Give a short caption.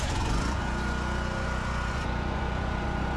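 Champion 10,000-watt dual-fuel portable generator engine, electric-started on propane, firing unevenly and picking up speed.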